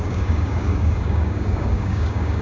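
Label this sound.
item handling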